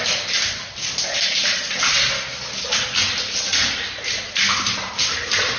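Water splashing on a wet concrete floor and tiled wall as the floor is washed with a squeegee, in a quick, irregular run of short splashes and swishes.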